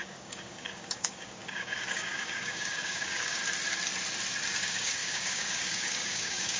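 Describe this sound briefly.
Model trains running on a layout: a steady whir of small locomotive motors and wheels on the track.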